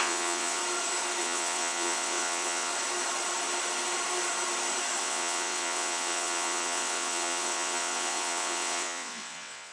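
Vitamix blender motor running at a steady high speed, whirring through a thick cream of soaked cashews, lemon juice and agave, with a sharp click just after the start. About nine seconds in it is switched off and the whine falls in pitch as the motor spins down.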